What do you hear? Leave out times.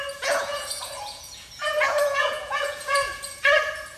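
Rabbit-hunting beagles baying, a rapid string of short, repeated high yelps as the hounds run a rabbit's trail. The calls come in bouts with brief pauses.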